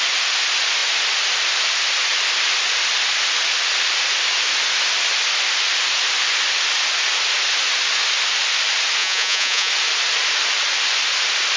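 Waterfall rushing: a dense, even hiss of falling water, steady throughout.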